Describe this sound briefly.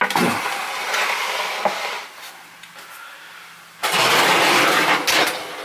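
Metal sheet pan clattering and scraping as it is set down and shifted on a wooden cutting board, with sharp knocks.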